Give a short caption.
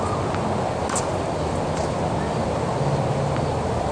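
Tennis ball struck by a racket.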